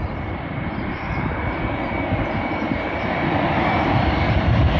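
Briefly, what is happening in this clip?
Jet airliner on landing approach flying overhead.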